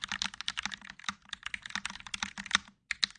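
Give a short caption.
Fast, continuous typing on a Kemove K68SE mechanical keyboard: a dense stream of keystrokes.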